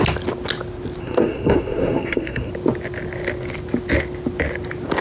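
M&M's chocolate candies chewed close to the microphone: scattered crunches and mouth clicks as the candy shells break.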